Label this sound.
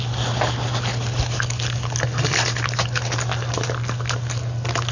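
plastic wrapper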